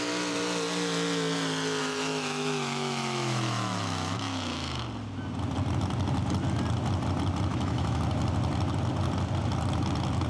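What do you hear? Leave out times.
A Ford pro stock 4x4 pulling truck's engine runs at full throttle hauling a pulling sled.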